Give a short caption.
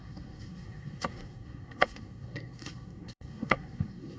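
Kitchen knife slicing peeled garlic cloves on a thick wooden chopping block.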